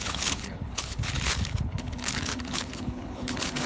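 Sandwich wrapping paper crinkling and rustling as it is unfolded by hand, in a run of quick crackles. A steady low hum comes in about halfway.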